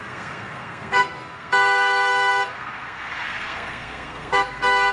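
Car horn honking: a short tap, then a blast of about a second, then another tap followed by two more long blasts near the end, over low traffic noise.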